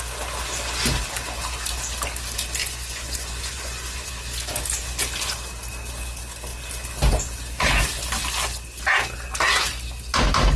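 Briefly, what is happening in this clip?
Cooked pinto beans and their liquid being ladled into a pan of frying chorizo: sizzling and wet splashing with a few sharp knocks of the ladle.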